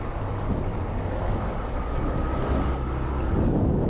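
Yamaha YBR125G motorcycle's single-cylinder engine running steadily while riding on the road, with wind noise on the microphone.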